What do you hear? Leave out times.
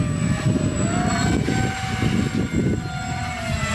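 Buzzing of a homemade RC airplane's motor and propeller in flight, its pitch rising and falling as the plane passes and turns overhead.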